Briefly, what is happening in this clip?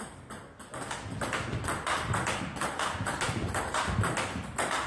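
Table tennis ball being hit back and forth in a practice rally: a steady, quick run of sharp clicks as the ball strikes the bats and bounces on the table.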